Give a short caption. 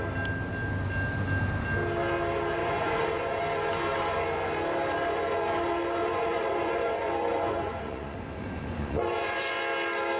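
GE Dash-9 freight locomotive horn sounding a series of long blasts for the grade crossing.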